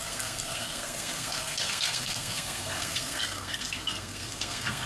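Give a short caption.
A few dull knocks of a football being kicked and bounced on a garage floor.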